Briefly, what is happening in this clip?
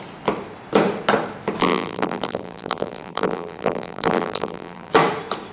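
Pestle pounding avocado in a plastic mortar, mashing it.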